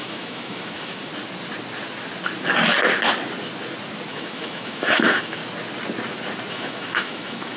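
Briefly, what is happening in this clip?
Pencil writing on a workbook page on her lap, mostly near silence.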